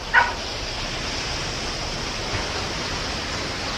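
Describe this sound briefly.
Steady outdoor hiss of wind and sea.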